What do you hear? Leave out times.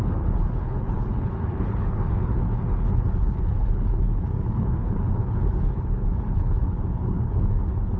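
A car being driven on the road, heard from inside the cabin: a steady low rumble of road and engine noise.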